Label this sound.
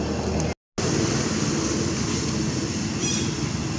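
engine rumble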